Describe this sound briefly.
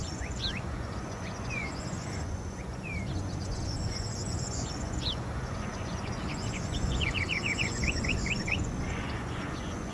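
Birds calling in open country: scattered short chirps and quick falling whistles.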